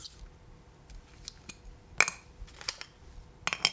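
Clicks and clacks of a Sony FX6 camera body and a Sony 24-70 GM II lens being handled on a tabletop. There is one sharp click about two seconds in and a quick run of clicks near the end.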